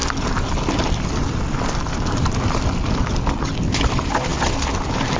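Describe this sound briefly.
Electric mountain bike clattering and rattling over a rough forest trail, with many irregular knocks over a steady low rumble of wind and tyre noise.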